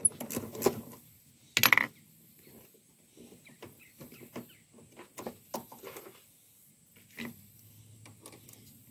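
Clicks and knocks of a socket ratchet loosening the side-post battery terminal bolt to disconnect the battery cable, with scattered clatter from the tool and cable being handled. One louder clack comes about two seconds in.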